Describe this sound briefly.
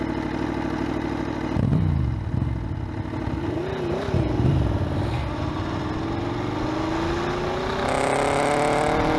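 Aprilia Tuono V4R's V4 engine through an Ozdany aftermarket exhaust, idling steadily.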